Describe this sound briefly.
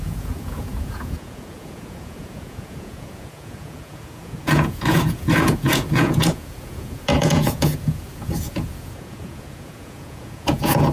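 Close clicks and scrapes of hand tools: a precision screwdriver taken from a plastic tool kit and turned in the small T8 Torx screws inside a Mac mini's base. They come in two stretches with silent gaps between.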